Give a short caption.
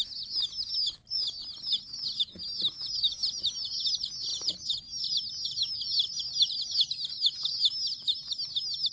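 Dozens of young chicks peeping without pause, many high-pitched calls overlapping into a dense chorus.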